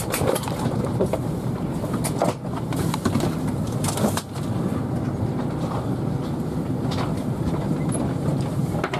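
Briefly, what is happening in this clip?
Airbus A350 cabin at the gate: a steady low hum from the aircraft, with passengers' voices in the background and scattered clicks and knocks.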